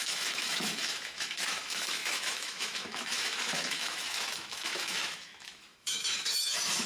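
Parcel packaging crinkling and crackling as it is torn and pulled open by hand after being cut with a knife, in irregular rustles, with a short louder rasping tear near the end.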